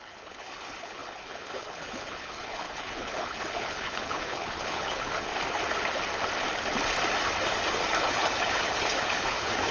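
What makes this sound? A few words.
running water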